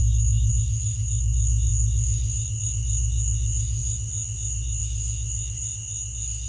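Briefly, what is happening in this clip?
Ambient soundtrack.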